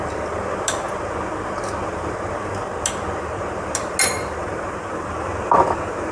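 A steel spoon clinking against a glass bowl and a clay pot as curd is scooped and served: a few light taps spread through, and a louder clink with a short ring near the end.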